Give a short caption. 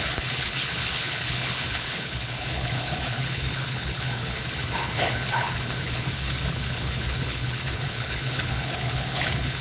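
Potatoes, peas and tomato paste sizzling in hot oil in a steel kadai, with a steady hiss and a metal slotted spatula stirring and scraping the pan now and then.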